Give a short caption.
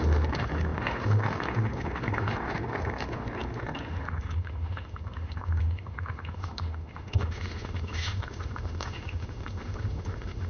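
Kimchi and mackerel braise bubbling at a simmer in a cast-iron pot.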